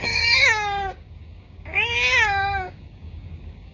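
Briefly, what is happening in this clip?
White domestic cat meowing loudly and repeatedly: eight calls. The first is drawn out.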